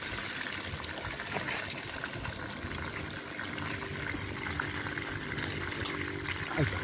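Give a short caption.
Fish frying in oil in a pan over an open wood fire: a steady sizzle with the fire crackling, and a few short sharp clicks as metal tongs push the burning sticks and embers about.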